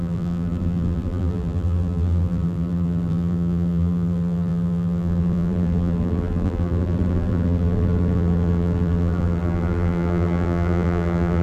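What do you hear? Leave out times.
Piper Malibu's turbocharged six-cylinder Continental engine and propeller at full takeoff power during the takeoff roll.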